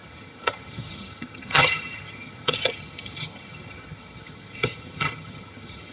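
A few separate knocks and clacks, the loudest about one and a half seconds in. They come from a food processor's glass work bowl and blade being handled as fresh pasta dough is tipped out onto a wooden cutting board.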